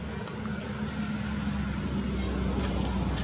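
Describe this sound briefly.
A motor engine running.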